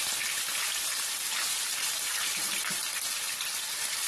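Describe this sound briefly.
A whole pompano frying in hot cooking oil, a steady sizzle that starts loud the moment the fish goes into the pan and keeps going, with occasional sharp pops of spitting oil.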